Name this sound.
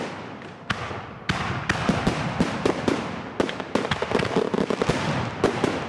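fireworks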